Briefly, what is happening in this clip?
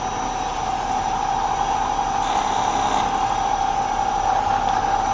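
Milling machine spindle running with a steady whine as a slot drill cuts spoke cutouts in a hand wheel on a rotary table. Short bursts of higher, harsher cutting noise come and go several times.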